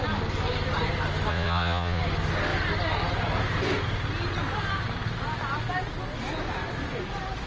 西安街, East Dist., Hsinchu City - Walk through the market
Walk through the market, Traffic sound